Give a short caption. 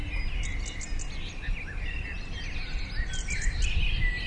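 Many birds chirping and calling in a busy chorus of short, high, gliding notes.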